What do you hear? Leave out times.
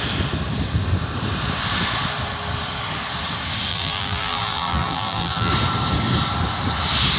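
Boeing 737 MAX 8 jet airliner's CFM LEAP-1B turbofan engines running at low taxi power as it rolls along the runway: a steady jet hiss with a faint whine, over a low rumble that swells and fades.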